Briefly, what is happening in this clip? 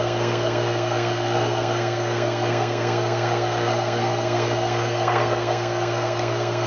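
1.5-horsepower Grizzly spindle shaper running with a steady hum as boards are fed past its cutter, which cuts a profile along the edge.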